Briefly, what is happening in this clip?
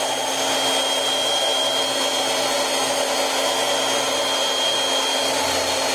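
CNC machine spindle running steadily at high speed with a constant high whine, its long end mill cutting a cleanup pass around the edges of a pocket in a foam block.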